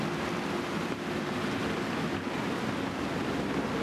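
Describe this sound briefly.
Muddy floodwater rushing across a street.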